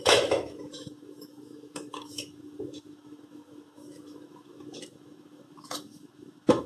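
Metal kitchen utensils being handled and set down, clinking and knocking: one sharp knock about half a second in, another near the end, and small clicks between, over a steady low hum.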